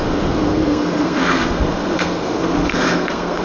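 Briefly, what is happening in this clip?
Hard plastic toy crossbow being handled: scattered light clicks and rustles as parts are fitted and the elastic string is worked.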